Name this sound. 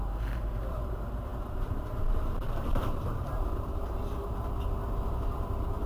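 bus engine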